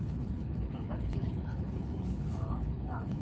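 Steady low rumble of a Hokkaido Shinkansen train running at speed, heard from inside the passenger car.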